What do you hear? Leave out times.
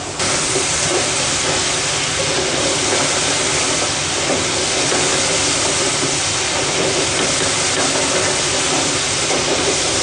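Cornflour-coated potato sticks deep-frying in hot oil in a wok: a steady sizzle with small crackles as they are turned with a slotted spoon.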